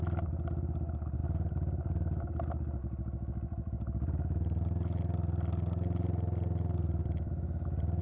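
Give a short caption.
Small motorcycle engine running as the bike rides over a rough gravel road, with the rattle of the bike jolting over stones.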